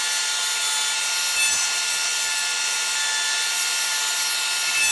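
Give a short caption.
Table-mounted router running steadily with a high whine.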